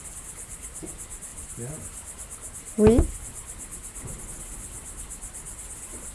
Lądek-Zdrój, Pologne - Accordion
The neighbour is playing accordion.